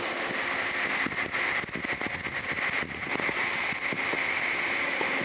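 Steady machine-shop background noise: an even hiss of running equipment with a steady high whine and a few faint knocks in the middle.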